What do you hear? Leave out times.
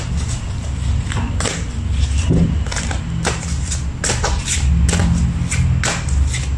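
Small oracle cards being shuffled and handled, with many quick irregular clicks and flicks and cards laid down on the table, over a low steady hum.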